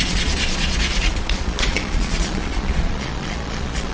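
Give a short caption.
Dual-tip felt marker rubbed back and forth across a wooden panel in runs of quick, scratchy strokes.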